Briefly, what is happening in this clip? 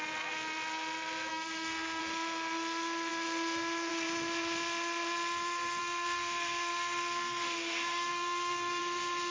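Paddle steamers' steam whistles blowing long, held tones, several pitches sounding together over a steady hiss of steam.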